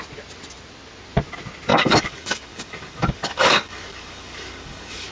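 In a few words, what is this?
wood pieces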